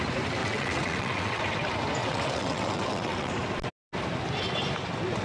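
Loud outdoor street noise of a group of people talking as they walk along a road, mixed with passing motorcycle traffic. The sound cuts out to silence for a moment at the start and again about three and a half seconds in.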